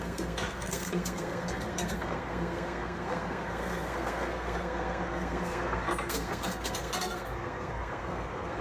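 A coin rolling round inside a coin donation box, a steady rolling rattle with a few light clicks.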